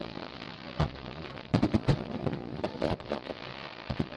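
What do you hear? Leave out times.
Aerial fireworks display: shells bursting in quick, irregular succession, many sharp bangs over a continuous crackling hiss.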